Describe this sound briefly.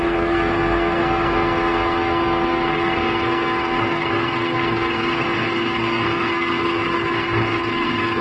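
Automatic wood lathe turning a wooden chair leg, its electric motors and drive running with a loud, steady hum of several tones over a rushing noise.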